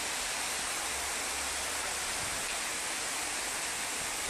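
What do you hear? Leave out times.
Heavy storm rain falling steadily with an even hiss, while gusts of wind buffet the microphone in uneven low rumbles.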